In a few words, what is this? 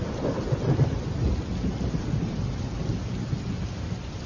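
thunderstorm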